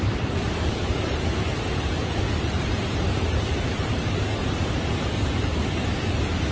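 A tall waterfall, about 44 metres high, pouring down a cliff into a natural pool below: a steady, even rush of falling water.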